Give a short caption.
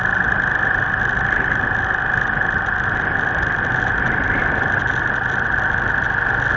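Steady drone of a motorbike being ridden along a road.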